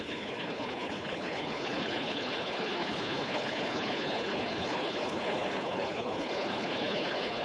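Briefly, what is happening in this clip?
A steady, continuous rushing noise with no clear rhythm, holding the same level throughout.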